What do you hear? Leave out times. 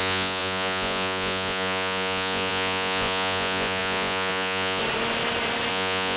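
Brushless electric motor and propeller of a C1 Chaser FPV plane, heard from its onboard camera: a steady motor whine with slight changes in pitch, with a few short gusts of wind hiss.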